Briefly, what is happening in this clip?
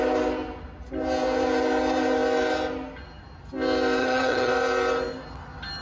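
Multi-note air horn of NS 8098, a GE ES44AC diesel locomotive, sounding the grade-crossing signal: four long blasts with short gaps between them.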